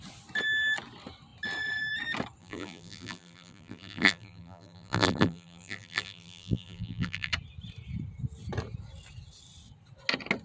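Craftsman 19.2-volt cordless drill spinning a Torx bit in two short bursts, about a half and one and a half seconds in, driving the tail light screws. Another brief burst comes near the end, with clicks and knocks of handling in between.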